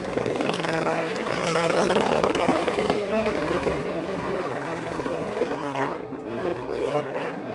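Pickup truck engine running hard at high, steady revs, with a brief dip about six seconds in.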